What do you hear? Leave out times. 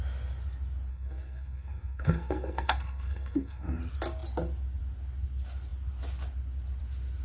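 A steady high-pitched insect drone in the background, with rustling and crackling of weeds and cut grass being pulled and gathered by hand.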